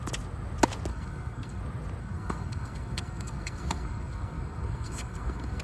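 Tennis ball struck by racket strings during a rally: a sharp pop about half a second in and another about three and a half seconds in, with fainter pocks of the far player's shots and ball bounces between, over a steady low background rumble.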